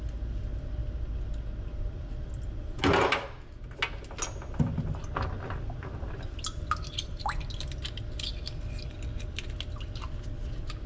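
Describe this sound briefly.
Small clicks and scrapes of a metal fork and hard conch shells against a stainless steel pot as boiled crown conchs are picked, over a low steady hum.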